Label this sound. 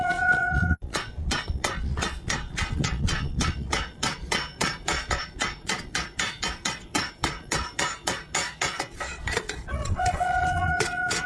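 power hammer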